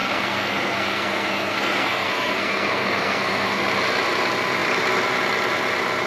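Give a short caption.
Motor-driven pepper and tomato paste machine running steadily, crushing red peppers and straining the pulp, with a constant even hum under a busy churning noise.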